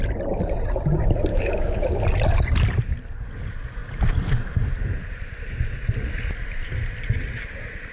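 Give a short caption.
River current heard underwater: a dense low rumble of rushing water with bubbling and scattered sharp clicks and knocks.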